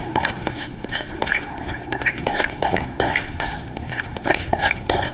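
A spoon clinking and scraping against a dish in quick, irregular taps as cake batter is spread out and topped with berries.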